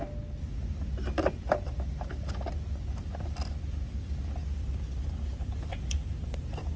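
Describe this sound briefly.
Scattered light clicks, taps and scrapes of hands handling plastic engine-bay parts and hoses while a new oil filter is being fitted, over a steady low hum.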